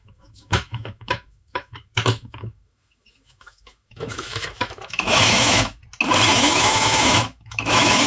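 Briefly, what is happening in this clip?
Scattered clicks and knocks of the mini chainsaw's plastic body and chain being handled.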